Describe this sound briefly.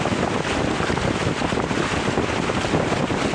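Steady wind buffeting an action camera's microphone, with water rushing and splashing along the hulls of a Weta trimaran sailing at speed.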